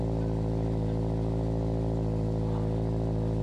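2022 Subaru BRZ's 2.4-litre flat-four idling steadily on its first cold start through a newly installed Invidia N2 cat-back exhaust.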